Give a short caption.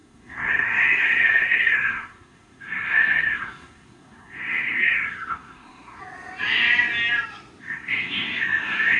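A cat screaming in long, drawn-out meows that rise and fall in pitch, about a dozen calls with short pauses between them, played through a television's speakers.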